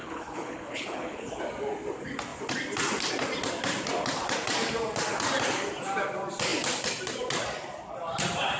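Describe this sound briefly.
Boxing-gloved punches landing on focus mitts.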